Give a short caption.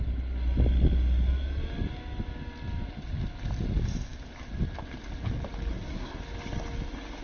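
Caterpillar 140M motor grader's diesel engine running steadily under load, its pitch shifting a little at times as the machine works, with gusts of wind buffeting the microphone.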